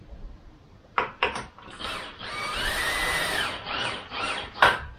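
Cordless drill driving a screw into a two-by-four: a few short trigger bursts, then a run of about two seconds with the motor whine rising and falling, then more short bursts and a sharp knock near the end.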